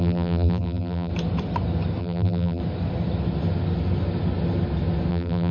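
Steady low machine hum, like a running motor or fan, with a few light clicks about one and a half seconds in.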